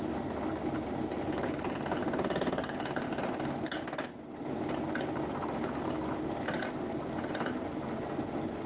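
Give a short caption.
Homemade wooden lathe, driven by an old garage motor, running steadily while a hand-held chisel cuts the spinning wooden workpiece: a continuous motor whir mixed with the scraping of the tool on the wood. It dips briefly a few times.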